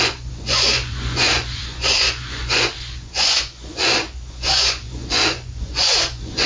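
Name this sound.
breathing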